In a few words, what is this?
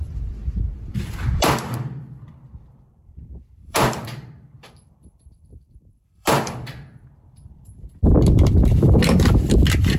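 pistol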